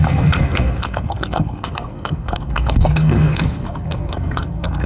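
A dog licking and smacking at peanut butter on a spoon held in its metal water bowl: quick, irregular wet clicks, with one sharper knock about two and a half seconds in.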